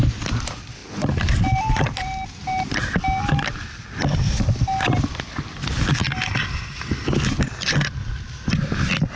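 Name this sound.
clothing rustle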